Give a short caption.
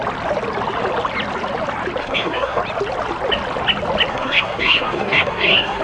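Rushing river water, with groups of short, repeated bird calls over it.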